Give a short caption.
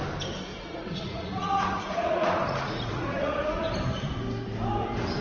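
A basketball bouncing on a wooden gym floor during play: irregular sharp knocks echoing in a large hall, with players' voices among them.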